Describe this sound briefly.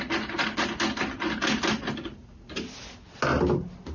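Clicks, scrapes and knocks as threaded feet are screwed into the base of a stainless steel flat-top griddle while the unit is held tilted and handled.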